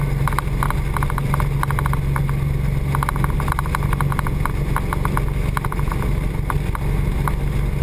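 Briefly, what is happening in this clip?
Speedboat engine running steadily at speed, a constant low drone that holds one pitch, with water rushing under the hull and a rapid patter of small slaps and ticks over it.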